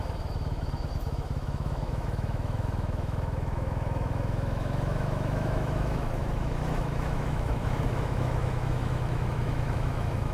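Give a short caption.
Motorcycle engine running steadily while riding along a road, a continuous low drone with road noise over it.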